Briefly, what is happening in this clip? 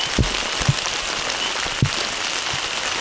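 Steady heavy rain falling through the forest.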